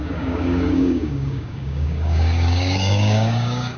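A luxury car's engine revving loudly as the car accelerates, its pitch climbing steadily through the second half before the sound drops away near the end.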